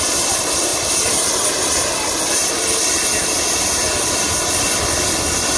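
Helicopter idling on the ground, its turbine engines and turning main rotor running steadily. A constant whine with several high held tones sits over a rushing noise.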